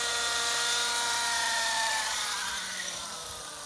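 Gaui NX4 radio-controlled helicopter's motor and rotor whine, steady at first, then falling in pitch and fading from about two seconds in as the rotor winds down after touching down.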